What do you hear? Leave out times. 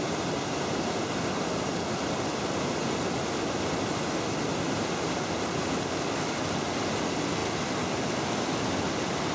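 River water rushing over a low, wide rock-ledge waterfall and through the rapids below it.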